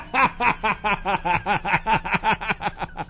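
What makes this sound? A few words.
laughter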